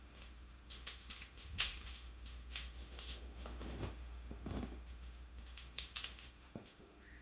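Scattered small clicks and rustles of a new mascara tube's packaging being worked open by hand, with a few sharper clicks, the loudest about two and a half seconds in.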